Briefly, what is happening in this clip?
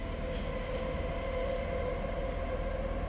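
Tokyo Metro 02 series subway car running, heard from inside: a steady rumble of wheels on rail with a motor tone that climbs slowly in pitch as the train gathers speed.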